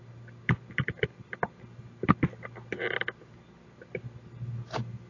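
Scattered light clicks and knocks at irregular intervals, with a brief rustle about two and a half seconds in.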